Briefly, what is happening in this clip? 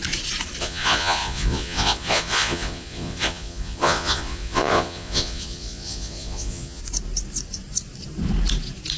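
Hands opening a plastic surprise-egg capsule and unpacking the toy inside: scattered clicks and taps of plastic with crinkling and tearing of paper and wrapping.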